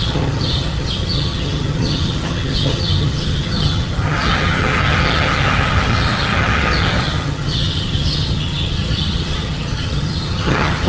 Berlin Bürknerstr., backyard window - crow vs. drillhammer
got curious about an unusual sound of a dun crow, it was seemingly trying to imitate or answer to a drill hammer in the neighbourhood. fail in the end...
(Sony PCM D50, Primo EM172)